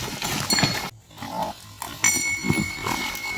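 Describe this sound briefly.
Two young bulls fighting.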